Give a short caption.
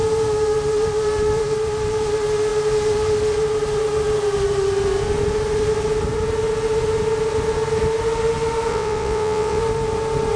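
Seven-inch FPV quadcopter's motors and propellers whining steadily in flight, the pitch dipping and rising a few times, with a low rushing noise underneath.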